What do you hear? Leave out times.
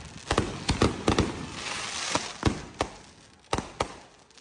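Consumer aerial fireworks firing a long volley.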